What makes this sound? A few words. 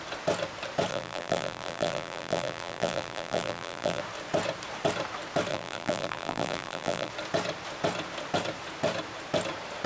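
model engine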